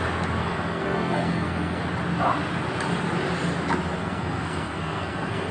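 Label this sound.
traffic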